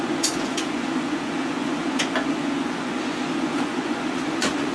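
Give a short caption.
Electric fan running with a steady hum and rush of air, with scattered light clicks and taps over it.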